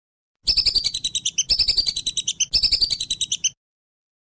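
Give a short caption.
Whistling duck (belibis) calling.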